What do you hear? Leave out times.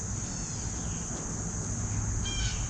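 A steady high-pitched insect chorus of crickets or katydids, with short bird chirps now and then over a low background rumble.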